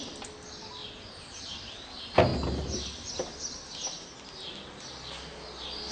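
Small birds chirping in short, repeated calls over street background noise, with a single thump about two seconds in.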